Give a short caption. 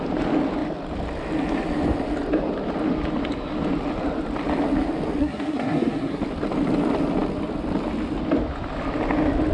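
Giant Reign E+ electric mountain bike ridden fast down a dirt trail: knobby tyres rolling over packed dirt, the bike rattling and clicking over bumps, wind buffeting the microphone, and a hum that swells and fades.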